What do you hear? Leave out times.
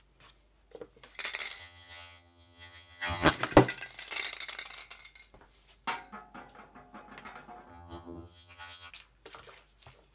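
Spray paint art at work: an aerosol spray can rattling as it is shaken, short hisses of paint spraying, and clinks of cans being handled.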